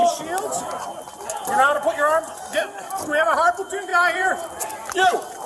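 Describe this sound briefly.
Several men shouting over one another in a packed crush, picked up by a police body camera's microphone, with scattered knocks and clatter. The voices are police officers calling out instructions to lock arms and hold their shields together.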